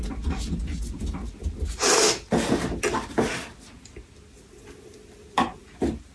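Gloved hands knead and press bath-bomb bubble dough into a silicone cutter stamp on a stainless steel table, making rubbing, squishing and low rumbling noises with small clicks. About two seconds in there is one short, loud rush of noise, then more rustling. After that it is mostly quiet with a few light taps as cutters are handled.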